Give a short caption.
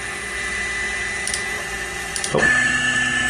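Cetus3D 3D printer's stepper motors whining steadily as the printer homes its axes during initialization.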